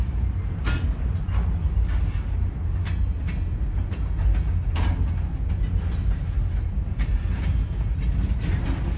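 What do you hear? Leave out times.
Freight train of open-top gondola cars rolling steadily past: a continuous low rumble of steel wheels on rail, with scattered sharp clicks and clanks.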